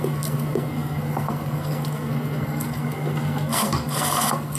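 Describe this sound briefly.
A person eating rice and fried fish with bare fingers: chewing, food handled on a plate, and scattered small clicks, over a steady low hum.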